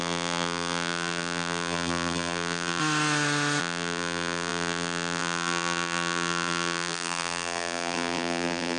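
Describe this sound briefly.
Gas chainsaw cutting through a log, its engine running at high speed under load.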